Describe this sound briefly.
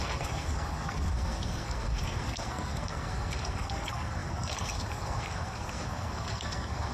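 Kayak paddling on a calm river: water dripping and trickling off the paddle blades with small splashes, over a low wind rumble on the microphone.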